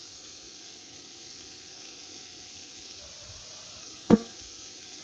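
A bait catapult snapping once as it is fired, a sharp crack with a brief twang a little over four seconds in, over a steady outdoor hiss.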